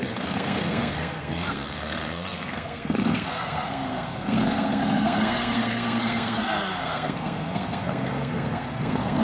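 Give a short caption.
Dirt bike engines revving hard and unevenly, their pitch rising and falling again and again as the bikes are forced through deep mud under heavy load.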